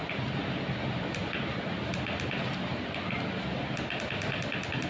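Repeated sharp clicks of the push button on a small LCD battery capacity (state-of-charge) meter as its cell-count setting is stepped up one press at a time. Scattered presses at first, then a quick even run of clicks from about four seconds in, over a low steady hiss.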